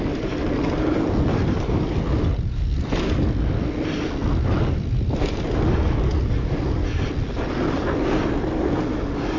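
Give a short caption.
Fat bike's studded tires rolling over a packed-snow trail, a continuous rumble with a steady hum and frequent short knocks and rattles, mixed with wind buffeting the action-camera microphone.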